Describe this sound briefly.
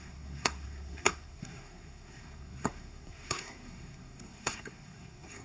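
Metal spoon knocking and scraping against a bowl while tossing green chillies in coarse ground spice mix: about seven sharp knocks, irregularly spaced.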